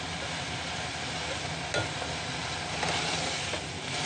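Chicken pieces and ground spices sizzling in oil in a pot as a silicone spatula stirs and fries them, with one sharp tap about halfway through.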